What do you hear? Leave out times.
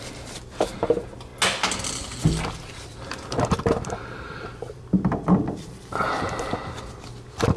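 Gloved hands handling PVC condensate drain fittings and sealing their threads.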